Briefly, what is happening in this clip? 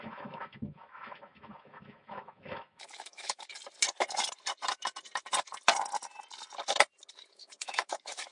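A stiff bristle brush scrubbing a rusty metal wheel and gear housing under running water, in quick repeated strokes.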